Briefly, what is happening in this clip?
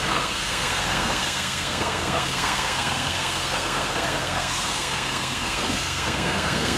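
Self-serve car wash high-pressure wand spraying a rinse onto a truck's body.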